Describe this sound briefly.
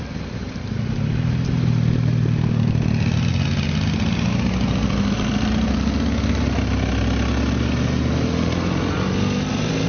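Motorcycle engine running under way.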